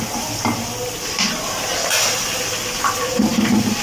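A utensil clinking lightly against a frying pan a few times as fried chicken pieces are lifted out of hot oil, over faint frying in the pan. A short low hum sounds near the end.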